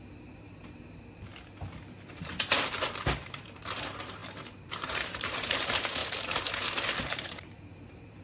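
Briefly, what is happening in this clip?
Kitchen food prep.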